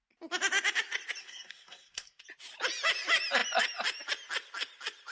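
A man laughing in rapid repeated pitched bursts: one bout starting about half a second in, a short break about two seconds in, then a second long bout.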